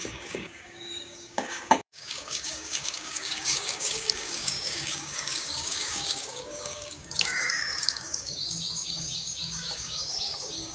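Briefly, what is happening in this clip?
Wet squelching and light splashing as hands squeeze and stir a grated mash in water in a steel bowl. Birds call repeatedly in the background with quick trills and short chirps.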